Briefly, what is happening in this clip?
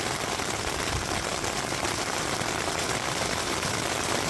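Rain falling steadily on a tent's fabric, heard from inside the tent.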